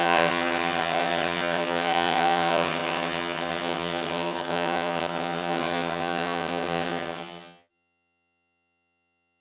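Arena crowd ambience: indistinct voices and chatter echoing in a large hall, cutting off suddenly about seven and a half seconds in.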